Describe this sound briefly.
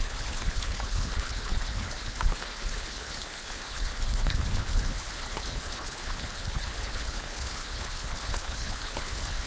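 Steady rain falling onto a wet surface, with scattered sharp ticks of individual drops striking. A low rumble swells and fades underneath.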